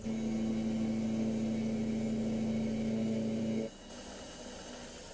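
Small hobby lathe running while milling, with a steady motor hum and a high whine; the hum cuts off about three and a half seconds in, leaving the high whine and hiss.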